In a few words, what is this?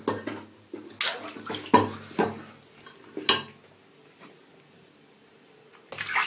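water splashing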